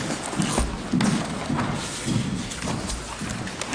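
Papers being leafed through and handled on a table close to a microphone: rustling with scattered small clicks and a few soft knocks, one about a second in and one at the end.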